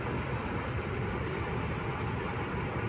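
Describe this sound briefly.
Steady road and engine noise heard inside a moving car's cabin.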